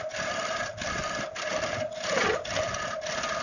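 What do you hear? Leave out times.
A turning gouge cutting into a large wooden log blank spinning on a wood lathe: a steady scraping and shaving noise over the lathe's constant hum.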